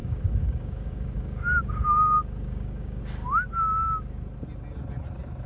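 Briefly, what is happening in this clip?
Low, steady rumble of a safari vehicle's engine running.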